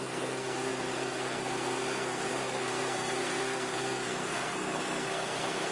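Honda CBR600RR's inline four-cylinder engine idling steadily, with no revving.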